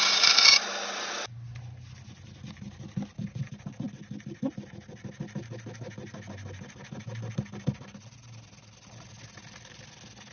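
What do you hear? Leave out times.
Small benchtop bandsaw running, its blade cutting through a thin white sheet template in several loud hissing stretches, with a steady motor hum between cuts.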